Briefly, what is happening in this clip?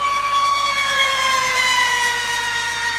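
Large RC racing catamaran at full speed, its twin electric motors giving a high, steady whine.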